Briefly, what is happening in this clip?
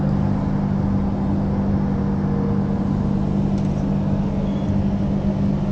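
Steady hum inside a Transperth A-series electric multiple-unit train carriage, with a constant low tone under an even noise.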